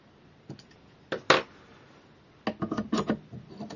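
Metal clicks and knocks from the steel clamp rod and clamps of a knife-sharpening jig being handled and set in place. One sharp knock comes about one and a half seconds in, then a quick run of clicks about a second later.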